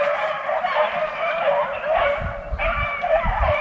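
A pack of rabbit hounds baying in chorus, several voices overlapping without a break: the dogs are on a rabbit's trail and running it. A few low thumps come in the second half.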